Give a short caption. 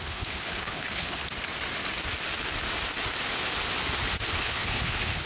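Steady hiss of wind outdoors, with uneven low buffeting of wind on the microphone and a few faint clicks from eating at the table.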